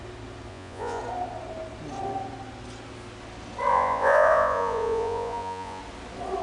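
Domestic cat meowing: a few meows, the loudest and longest about halfway through, drawn out and falling in pitch, with another beginning near the end.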